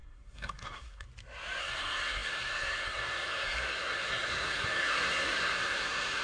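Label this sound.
heat gun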